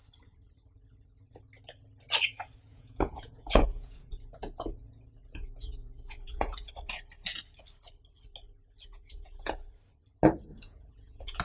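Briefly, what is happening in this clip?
Close-miked handling of a cardboard box and its packing: the box set down and tapped on the table, cardboard flaps opening, and tissue paper and paper cards crinkling, in scattered short bursts of clicks and rustles.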